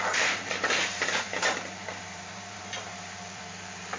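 A cooking utensil scraping and knocking against a frying pan as chicken tikka is stirred in balti sauce, with food sizzling in the pan. The scraping and clatter fall in the first second and a half; after that mostly the sizzle, with one small knock, over a steady low hum.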